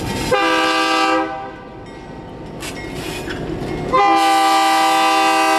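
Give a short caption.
Diesel locomotive approaching a grade crossing, its engine rumbling steadily.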